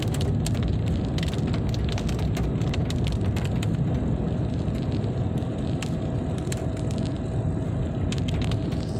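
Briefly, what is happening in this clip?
Raindrops hitting a moving car's windshield and roof in sharp, irregular ticks, heard from inside the cabin over the steady low rumble of the engine and tyres on the wet road.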